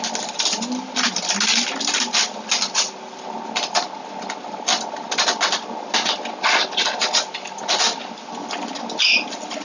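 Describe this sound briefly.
Irregular small scrapes, clicks and taps of hand work along a sawn-out screed edge beside the tile edge, with loose crumbs of screed being scraped and picked out.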